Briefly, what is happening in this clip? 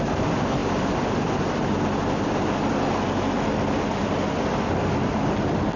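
Steady rush of churning wake water and wind buffeting the microphone aboard a CityCat catamaran ferry under way, with a low, even engine hum beneath.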